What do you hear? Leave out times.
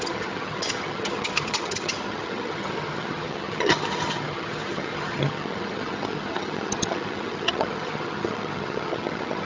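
Scattered light clicks, clinks and rustles of bottles and a plastic pouch being handled and a drink poured into a stainless steel tumbler on a stone counter, over a steady low hum.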